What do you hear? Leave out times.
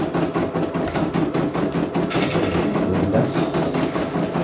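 CNY computerized embroidery machine stitching a design, its needle running in a rapid, even rhythm that holds steady throughout.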